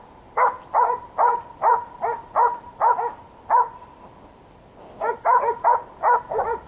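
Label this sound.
dog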